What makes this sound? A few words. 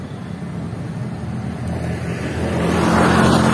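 passing vehicle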